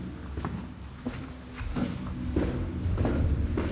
In einem Fussgängertunnel, der unter der Bundesstraße N17 verlaufend die beiden Ortsteile verbindet. Das Geräusch von Schritten im hallenden Gang des steinwandigen Tunnelgebäudes. Im Hintergrund ein Fahrzeug, das auf der oberen Straße den Tunnel überquert.
Inside a pedestrian tunnel under the N17 main street. The sound of steps reverbing in the brick wall tunnel building. In the distance a car crossing the street above.
Luxembourg, 7 August 2012, ~14:00